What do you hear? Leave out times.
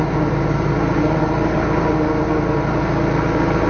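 Small engine of a 13-horsepower high-pressure sewer jetter running steadily at constant speed, driving the jetting pump.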